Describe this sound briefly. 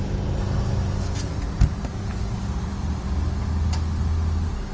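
Hoshizaki RFT-120PTC under-counter freezer-refrigerator running with a steady low hum of its cooling machinery.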